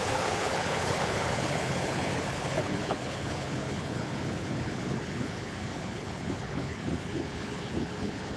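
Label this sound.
diesel railcar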